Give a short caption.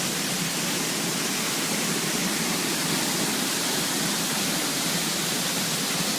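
Waterfall plunging into a rock pool: a steady rush of falling water.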